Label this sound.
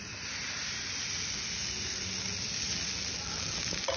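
frying batter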